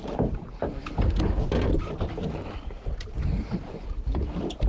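Wind buffeting the microphone on a small boat at sea, with irregular knocks and thumps.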